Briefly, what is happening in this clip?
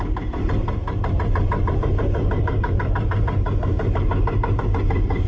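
Excavator's diesel engine running under load as it works at the base of a multi-storey concrete building.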